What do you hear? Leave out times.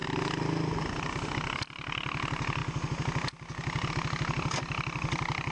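ATV engines running in snow.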